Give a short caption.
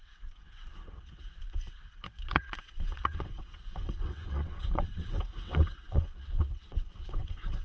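Footsteps through fallen leaves, with irregular low thumps and knocks from gear and the body-worn camera jostling as the player walks.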